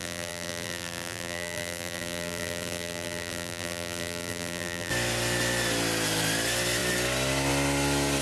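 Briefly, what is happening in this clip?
Small engine of a grass cutter (brush cutter) running steadily at working speed.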